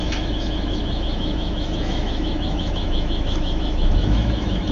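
Steady low rumble of a car running, heard from inside the cabin, with a rapid, even series of short high chirps, about seven a second, over it.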